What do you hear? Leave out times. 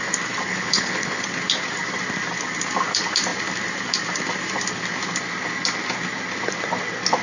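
Water running steadily into a sink.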